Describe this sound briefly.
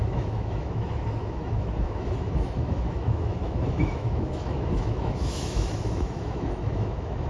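Riding inside an R62A subway car on the 1 train: the steady rumble of the car running on the rails.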